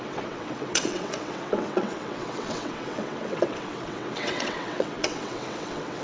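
Scattered light clinks and knocks of cookware being handled: a spatula working dough in a glass mixing bowl and a baking dish being greased, over a faint steady room hum.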